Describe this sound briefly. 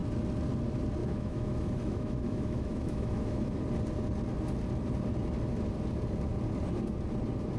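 SeaBus passenger ferry under way, its engines running in a steady, unbroken drone of low rumble with a constant higher hum on top.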